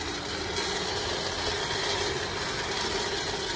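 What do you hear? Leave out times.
Barwell electric peanut roaster running.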